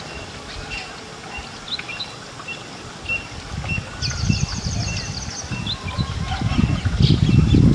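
Small birds giving short, high chirps again and again, with a brief buzzy trill about four and a half seconds in. Low rumbling noise grows over the last second or two and becomes the loudest sound.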